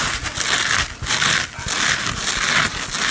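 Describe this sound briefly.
A dry, three-layered foam sponge squeezed and pressed over and over between the fingers, making a continuous run of short, dry, scrunching sounds.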